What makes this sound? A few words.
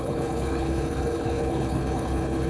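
outboard motor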